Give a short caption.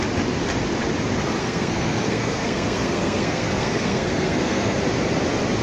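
Mountain stream rushing through a narrow rock gorge: a steady, even roar of water.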